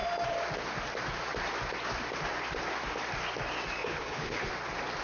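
A large audience applauding, with one pair of hands close to the microphone clapping distinctly at about two and a half claps a second.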